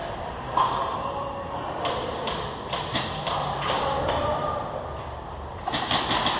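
Airsoft guns firing elsewhere in the building: scattered sharp snaps of shots and BB impacts, single ones at first, then a quick cluster of several near the end.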